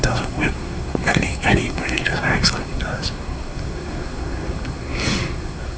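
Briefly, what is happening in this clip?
A man whispering close to the microphone in short, breathy phrases with pauses between them.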